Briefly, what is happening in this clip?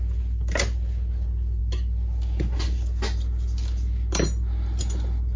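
Scattered small clicks and taps of a thin metal pry tool working on the exposed internals of a Samsung Galaxy Note 9.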